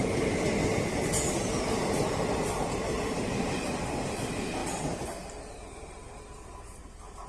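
MEMU electric passenger train running, heard from aboard: a steady rush and rumble of wheels on the track with a couple of brief high squeaks that slide down in pitch. The noise drops noticeably about two-thirds of the way through.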